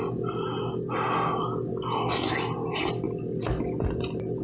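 A man eating soup: soft chewing and breathing through the nose, with two light clicks of a metal spoon against a plastic bowl near the end.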